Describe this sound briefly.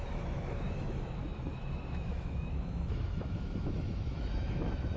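Boat engine running steadily: a low drone with a faint whine above it that wavers slowly up and down in pitch.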